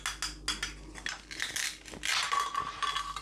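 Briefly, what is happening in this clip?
Plastic toy fruits and vegetables clattering and clicking against each other and the table as they are handled, with knocks from a wooden toy knife and cutting board. The clicks come in irregular clusters, some in quick runs, with short quiet gaps between them.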